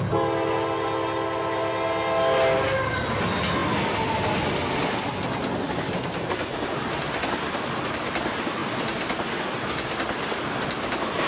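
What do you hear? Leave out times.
Freight locomotive's multi-chime air horn sounding a series of long and short blasts over the diesel engines' rumble as the train approaches.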